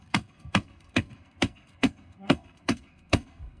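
Hammer tacker (hammer stapler) driving staples through plastic sheeting into a wooden raised-bed frame: about nine sharp, evenly spaced strikes, a little over two a second, stopping near the end.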